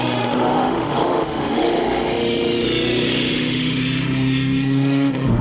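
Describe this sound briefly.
Porsche 928's V8 engine under hard driving on a circuit, the revs climbing and dropping again and again through gear changes and corners. It is heard partly from inside the cabin and partly from outside the car, in several abruptly cut shots.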